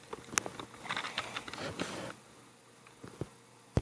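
Handling noise: a run of light clicks, taps and scraping for about three seconds, then two sharp separate clicks near the end.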